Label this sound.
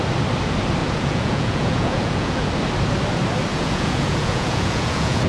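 stream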